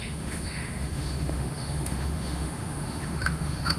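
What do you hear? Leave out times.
Birds chirping over and over in short calls, over a steady low hum.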